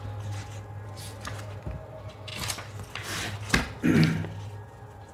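Sheets of paper rustling and sliding as one page is lifted away and another laid down on the table, with a sharp tap and a louder rustle about two-thirds through.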